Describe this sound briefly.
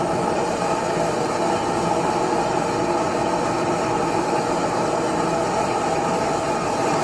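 Gas blowtorch burning with a steady, even rush, its flame heating the hot bulb of a 1940 Lanz Bulldog single-cylinder hot-bulb engine: the preheating stage before the engine can be started.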